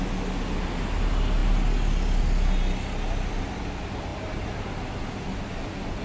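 Steady low outdoor rumble with a faint hum, swelling louder for about two seconds from a second in, then settling back.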